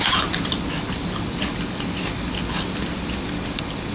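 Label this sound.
apple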